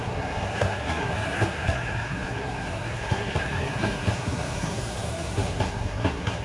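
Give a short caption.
JR East E531 series electric commuter train pulling out and gathering speed past the platform.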